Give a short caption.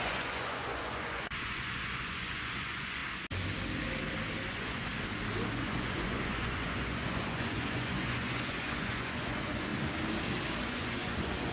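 Street traffic on a slushy, snow-covered road: car tyres hissing through wet slush as cars and a low-floor tram pass.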